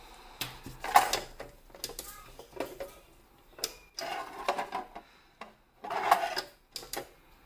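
Plastic drawer of a 5.25-inch computer bay drawer sliding in and out of its metal cabinet, in several separate bursts of scraping, knocks and clicks as it is handled and its push-to-open latch is worked.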